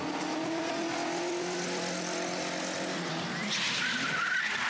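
Car engines of BMW 3 Series stunt cars running hard, their pitch shifting with the throttle. About three and a half seconds in, a car's tyres start squealing as it slides.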